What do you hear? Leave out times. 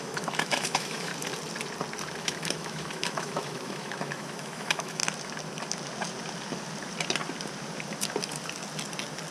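Whole redear sunfish frying in a skillet of hot oil.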